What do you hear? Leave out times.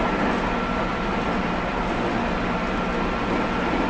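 Running sound of a JR Kyushu 811 series electric multiple unit from inside the car at speed.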